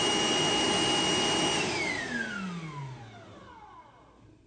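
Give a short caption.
Milwaukee M18 2-gallon cordless wet/dry vacuum running with a steady high whine, its note shifting briefly now and then.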